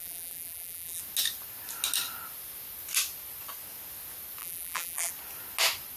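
About six light, sharp clicks and taps at irregular intervals, the loudest near the end, from small tools and smartphone parts being handled.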